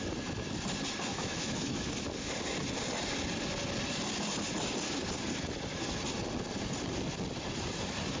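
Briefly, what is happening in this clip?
Regional train running along the track, heard from an open carriage window: a steady rumble of wheels on rail.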